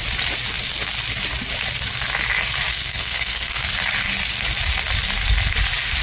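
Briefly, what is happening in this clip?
Beef short ribs sizzling on a hot iron griddle plate: a steady hiss with scattered small crackles.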